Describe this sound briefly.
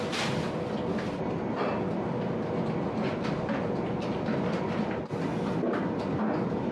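Bakery workroom noise.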